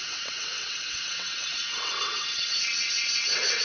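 Dense, steady chorus of insects in forest, high-pitched, with a pulsing call that grows louder near the end and a couple of fainter lower calls.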